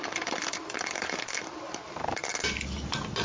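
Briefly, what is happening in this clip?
Metal hand tools, a pick and a utility-knife blade, scraping and picking rust off a cast iron pan, metal on metal.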